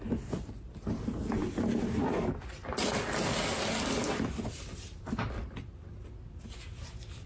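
Cardboard gift box and paper packaging being handled: scattered soft knocks and crinkles, with a denser stretch of paper rustling about three seconds in, then quieter handling.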